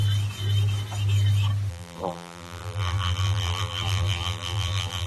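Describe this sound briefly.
Back of a Narex paring chisel rubbed back and forth on lubricated microfinishing film over float glass.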